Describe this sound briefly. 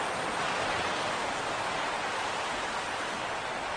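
Steady outdoor wash of wind and sea, an even hiss with no distinct engine note.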